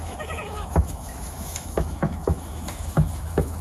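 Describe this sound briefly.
Goat kids hopping on a plastic tub and an upturned plastic bucket.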